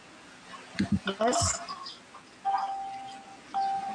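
A short spoken "yes" over a video-call line, then a steady mid-pitched tone held for about a second, breaking briefly and starting again near the end.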